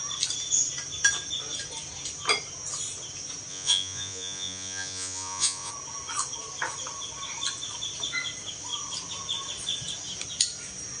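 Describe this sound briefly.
Chopsticks clicking and tapping against porcelain rice bowls as two people eat.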